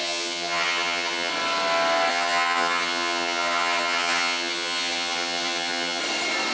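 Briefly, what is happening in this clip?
Martin sliding-table panel saw running with a steady whine.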